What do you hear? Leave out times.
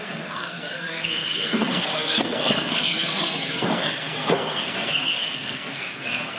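Radio-controlled monster trucks racing, their motors and gears whining high, the pitch rising and falling as the throttle is worked, with a few knocks as the trucks hit ramps or the floor.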